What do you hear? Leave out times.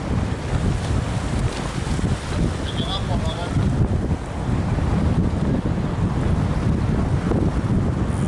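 Wind buffeting the microphone of a camera on a moving mountain bike, a steady low rushing with the rolling noise of the tyres on paved and dirt paths.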